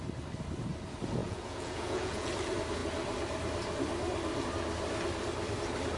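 Duffy electric boat under way: a steady rush of wind and water, with a steady low hum joining in about one and a half seconds in.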